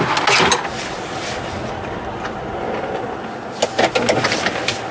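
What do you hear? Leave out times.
Steady engine and road noise heard inside a moving car's cabin.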